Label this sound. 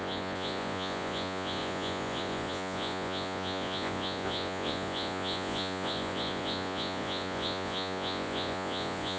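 chirping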